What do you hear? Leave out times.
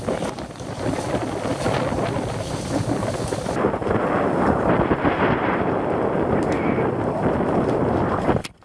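Wind buffeting a helmet-camera microphone on a mountain bike descending a dirt trail, with scattered knocks and rattles from the bike over rough ground.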